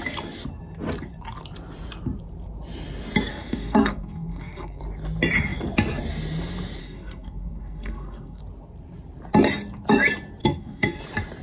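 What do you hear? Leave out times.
Metal fork clinking and scraping against a bowl in irregular strikes, with chewing in between.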